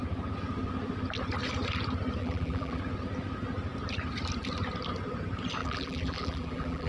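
Water splashing and dripping in a few short spells at the edge of a river. Near the end an insect starts a loud, high, steady trill.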